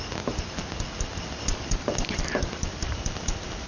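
Pen tip tapping and dragging on the glass of an interactive display board during handwriting: a faint, irregular run of sharp little ticks, several a second.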